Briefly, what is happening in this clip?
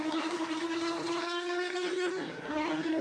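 Historic racing cars' engines running hard as the cars come through corners and pass one after another. The revs climb in long rising sweeps and drop back sharply.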